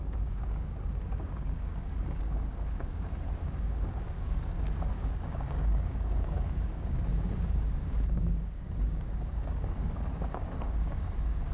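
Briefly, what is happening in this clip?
Dacia Duster driving slowly along a loose gravel track, heard from a microphone on the outside of the body: steady wind buffeting on the microphone and a low rumble of the car, with tyres crackling over stones.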